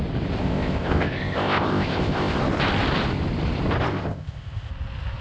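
Wind rushing and buffeting on a GoPro Hero7 Black's microphone during a fast mountain bike ride, mixed with clatter from the bike over rough ground. About four seconds in, the rushing drops sharply and leaves a low rumble.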